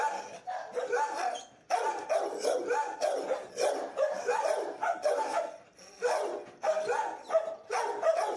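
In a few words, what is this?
dog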